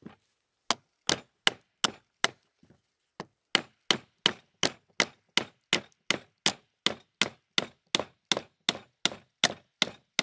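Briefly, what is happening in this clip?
A hammer with a flashlight taped to it drives 12-penny nails into a pressure-treated 2x4.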